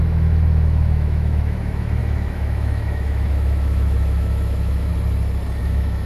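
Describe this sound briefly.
Ford Focus ST Mk2's turbocharged five-cylinder engine idling with a steady low rumble.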